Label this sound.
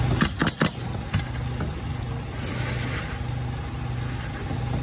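nail gun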